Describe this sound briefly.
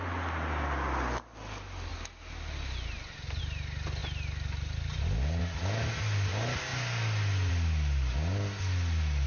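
Mini Cooper Clubman S turbocharged four-cylinder heard through its exhaust: it grows louder as the car nears.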